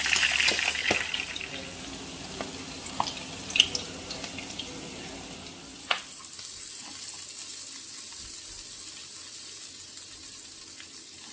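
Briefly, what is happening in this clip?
Milkfish fillets frying in hot oil in a stainless pan.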